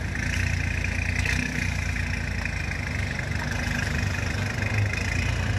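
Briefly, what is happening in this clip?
Mercedes-AMG A45's turbocharged four-cylinder idling.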